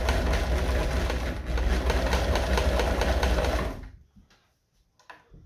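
Kenmore 158 sewing machine sewing a close zigzag (satin stitch), running steadily with rapid even needle strokes, then stopping about three and a half seconds in. A few faint clicks follow as the fabric is handled.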